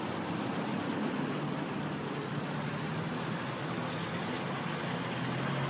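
Slow road traffic passing close by: car engines running at low speed over a steady road noise.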